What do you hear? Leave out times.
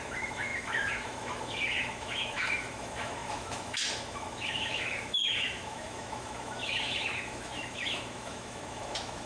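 Kitten scuffling with a plush toy on a laminate floor: irregular scratchy scrabbling of claws and fabric, with a few sharp clicks of claws or the toy striking the hard floor.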